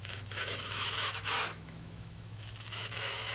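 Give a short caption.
Freshly sharpened Bailey No. 5 plane iron slicing through a sheet of paper to test the edge, giving a papery hiss and rustle.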